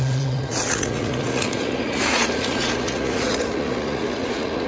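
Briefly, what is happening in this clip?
Steady hum of an airblown inflatable's base blower fan running, with a few brief rustling noises over it.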